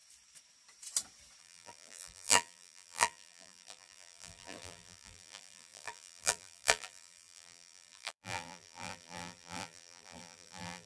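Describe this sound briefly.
Scattered knocks and clatters of handwork with stones and bamboo.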